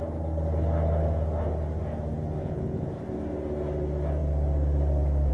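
Steady low motor drone with a shift in pitch about halfway through, growing a little louder after.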